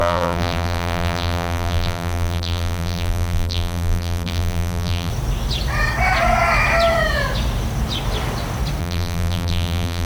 楓港海提, Fangshan Township - In the morning
In the morning next to the fishing port, Chicken crowing, Bird cry, Sound of the waves, Traffic sound
Zoom H2n MS+XY
Fangshan Township, Pingtung County, Taiwan, March 2018